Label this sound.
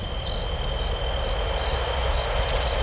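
cricket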